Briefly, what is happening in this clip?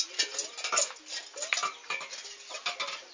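Irregular clinks, taps and knocks of a metal cooking pot and kitchen utensils being handled.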